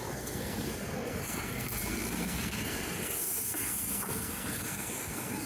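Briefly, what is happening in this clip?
City traffic: cars driving past close by through an intersection.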